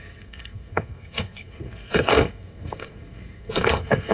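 Scissors and a roll of double-sided tape being handled and set down on a tabletop, making separate clicks and knocks. The loudest comes about two seconds in, and a run of lighter clicks follows near the end.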